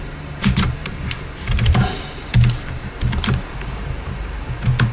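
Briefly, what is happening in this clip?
Computer keyboard typing: sparse, irregular key clicks with pauses between them.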